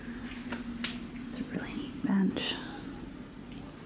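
A few faint light clicks of handling, then a woman says a short, drawn-out "And..." a little past two seconds in, over a quiet room with a low steady hum.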